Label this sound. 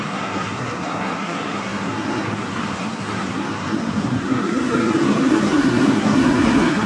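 motocross bikes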